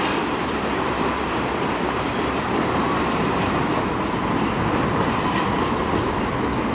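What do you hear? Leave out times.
A train rolling through the station's pointwork: a steady rumble of wheels on rails with faint clicks over the joints.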